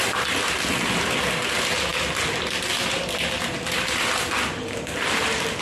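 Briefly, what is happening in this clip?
Plastic packaging rustling and crinkling as groceries are unpacked from a plastic bag.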